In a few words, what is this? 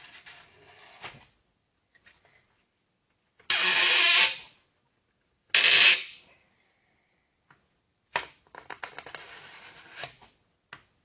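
card scraper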